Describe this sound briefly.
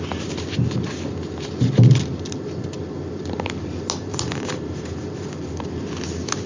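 A small sheet of origami paper being folded and creased by hand.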